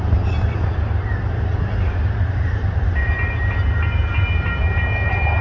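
Level crossing warning bells start ringing about three seconds in: several high steady tones with a quick regular pulse. Under them is a steady low rumble.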